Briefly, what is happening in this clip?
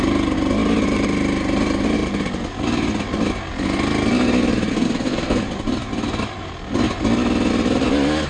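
Vintage dirt bike's engine revving hard under race load.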